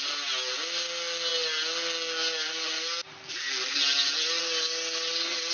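Electric jigsaw running and cutting through a wooden board, a steady motor whine over the rasp of the blade. It stops briefly just past halfway, then starts cutting again.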